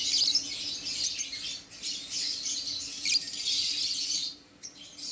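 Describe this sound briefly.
Caged lovebirds chirping and chattering continuously with high, shrill chirps.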